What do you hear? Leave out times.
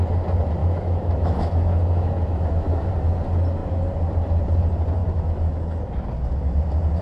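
Heavy diesel engine of earthmoving machinery running steadily: a deep, continuous drone with a rough noisy layer above it.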